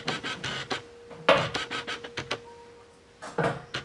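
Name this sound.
scissors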